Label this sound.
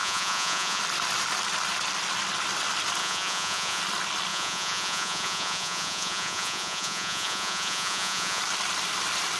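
frying oil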